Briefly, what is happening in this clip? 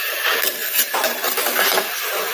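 Metal idli mould plates knocking and clinking as they are handled and filled with batter: a few sharp taps.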